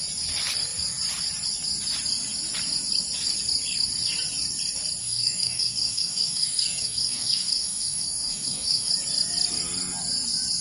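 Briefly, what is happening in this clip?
A chorus of insects in rural fields: a steady, high, pulsing trill. Faint scattered calls sit beneath it.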